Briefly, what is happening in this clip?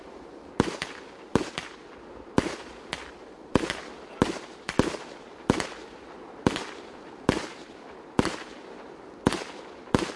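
A 300-shot, 1.2-inch consumer firework cake (Piroff 'Warriors of the Sun') firing shot after shot.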